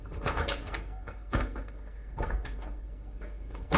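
Plastic packet crinkling and rustling as it is cut open with a knife and handled: a few short faint rustles, the loudest near the end.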